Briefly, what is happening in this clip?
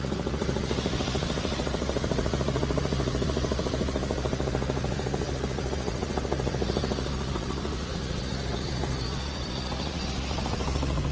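Helicopter in flight heard from inside the cabin.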